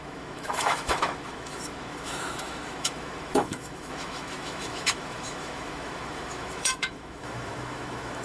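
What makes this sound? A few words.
rotary tool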